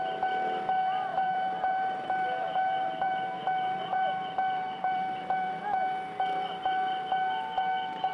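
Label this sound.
crossing bell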